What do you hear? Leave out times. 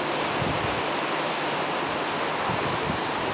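Sea waves washing and splashing against shoreline rocks.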